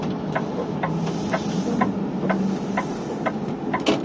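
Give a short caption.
In-cab noise of a Hyliion ERX electric truck driving on battery power alone, its generator off: a steady road and drivetrain hum.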